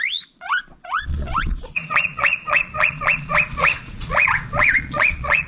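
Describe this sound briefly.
Guinea pigs wheeking.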